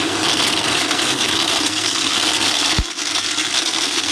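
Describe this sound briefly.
Countertop blender running, blending avocado, milk and ice into a shake.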